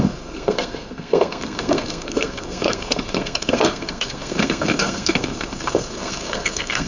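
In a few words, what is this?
frying margarine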